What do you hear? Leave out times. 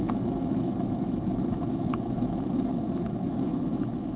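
Steady rush of wind and road noise on a camera carried on a moving bicycle, with a few sharp clicks or knocks along the way.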